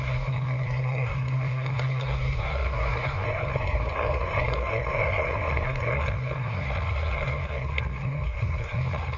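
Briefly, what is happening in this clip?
Steady rush of wind buffeting the microphone over the running noise of a chase vehicle driving fast across wet beach sand, with a low hum underneath.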